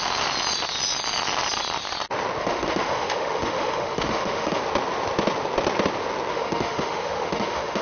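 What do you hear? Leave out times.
Aerial fireworks going off without a break.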